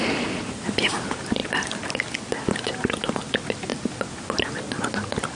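Close-miked whispering full of small sharp mouth clicks, several a second, opening with a short rustle.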